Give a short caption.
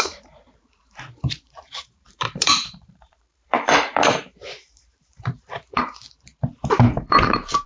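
Steel nuts and small metal parts clicking and clinking against the metal housing of a Bridgeport milling head as it is reassembled by hand, in scattered clatters with short pauses.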